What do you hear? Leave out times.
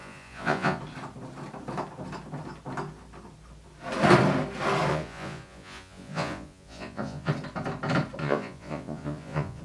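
Hands turning the stretch knobs and handling a watercolour paper stretcher frame: irregular clicks, knocks and short rubbing scrapes of the frame and its hardware against the table as tension is put on the wet paper to pull out its wrinkles.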